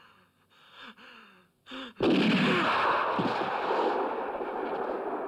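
A wounded man moans faintly, then a single loud gunshot goes off about two seconds in, with a long echoing tail that slowly fades.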